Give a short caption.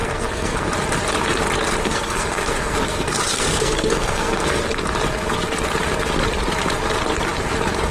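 Steady road and wind noise of a bicycle ride, picked up by a GoPro Hero 7 Black action camera.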